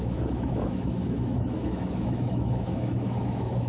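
Motorboat under way at speed: a steady engine drone mixed with the rush of water past the hull.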